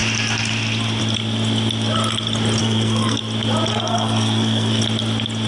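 Electric cat drinking fountain running: its small pump hums steadily while thin streams of water trickle and splash into the basin, with small irregular clicks and splashes.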